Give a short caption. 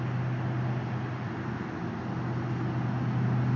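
Road traffic.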